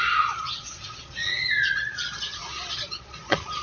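A bird calling in the background: a few high calls, including one drawn-out call that slides slightly down in pitch about one and a half seconds in.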